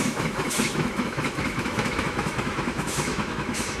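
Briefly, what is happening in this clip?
Steam locomotive FCL 353 on the narrow-gauge Sila line approaching and running past at close range with its coaches.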